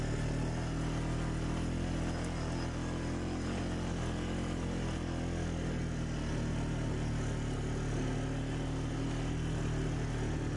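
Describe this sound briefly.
Quad bike (ATV) engine running steadily while riding over a rough forest track.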